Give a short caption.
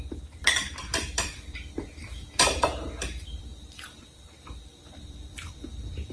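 Close-miked eating of chocolate cake: quiet chewing and mouth sounds, with a few sharp clicks of a fork.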